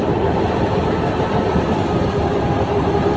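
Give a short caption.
Belt-driven wheat thresher running steadily while wheat is fed into it: a loud, continuous mechanical din with a constant hum under it.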